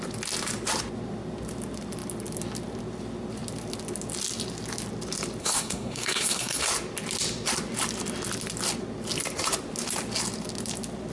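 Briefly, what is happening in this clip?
Pink slushie bead slime being pressed, squished and stretched by hand.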